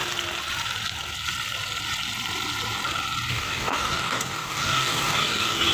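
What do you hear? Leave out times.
Chicken pieces frying and sizzling in oil in a metal kadai, stirred with a metal spatula that clicks and scrapes against the pan now and then.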